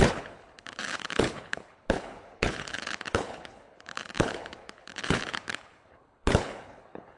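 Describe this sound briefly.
Fireworks going off.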